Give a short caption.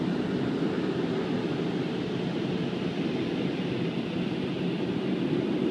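Drying blowers of a gantry car wash running, heard from inside the car's cabin as a steady rushing air noise.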